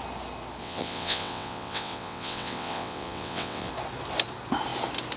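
Hand ratchet and socket extension clinking against the engine as they are fitted onto a 10 mm bolt, with two short runs of quick ratchet clicks, one near the middle and one near the end.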